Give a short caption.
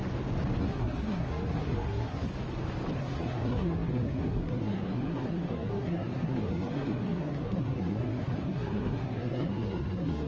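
Motorboat under way: a steady engine drone with wind buffeting the microphone and water rushing past the hull.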